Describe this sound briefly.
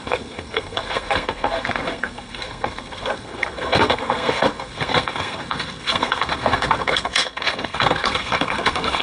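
A cardboard Funko Pop box being handled and opened by hand: fingernails scratching and picking at the flap, card scraping and tapping, with a few sharp clicks.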